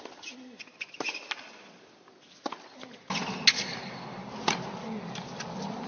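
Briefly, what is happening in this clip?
Tennis rally on a hard court.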